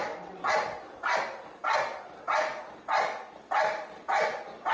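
A Belgian Malinois barking steadily at a helper's bite sleeve: about ten sharp barks, evenly spaced, a little under two a second.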